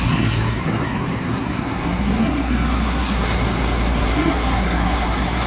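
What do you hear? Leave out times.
Caterpillar 312 tracked excavator's diesel engine running steadily as it digs soil and swings to load a dump truck.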